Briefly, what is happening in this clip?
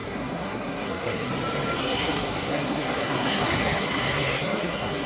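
ÖBB class 4746 Cityjet (Siemens Desiro ML) electric multiple unit pulling out along the platform.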